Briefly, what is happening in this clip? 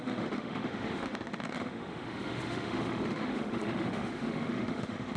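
Fireworks finale: aerial shells bursting in a dense, rapid barrage of overlapping bangs over a continuous rumble.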